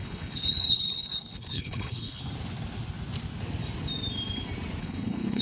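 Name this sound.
motorcycle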